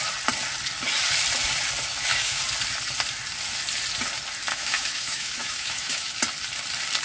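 Koi fish (climbing perch) sizzling steadily as they fry in mustard oil in a metal karahi, with a metal spatula tapping the pan a few times as the pieces are turned.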